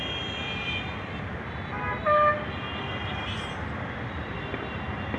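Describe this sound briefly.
Busy town street traffic heard from high above.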